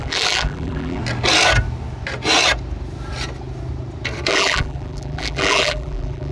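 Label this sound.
saw file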